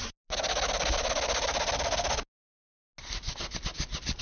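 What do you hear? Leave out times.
Scribbling on paper, heard as five bursts of quick strokes that start and stop abruptly with dead silence between them; the last two bursts are fainter.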